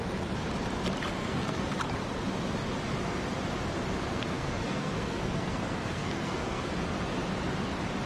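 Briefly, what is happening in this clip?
Steady rush of water spilling over a small weir cascade, an even noise that does not change.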